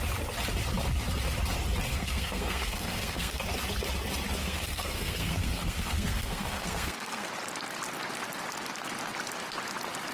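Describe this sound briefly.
Water running and trickling steadily.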